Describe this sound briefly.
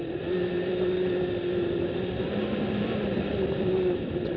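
Sand rail's Suzuki Hayabusa inline-four engine running under way, its revs dropping and climbing several times with throttle and gear changes, over steady wind and tyre rush.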